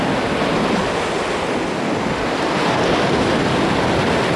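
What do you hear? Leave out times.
Rushing whitewater of river rapids around an inflatable kayak.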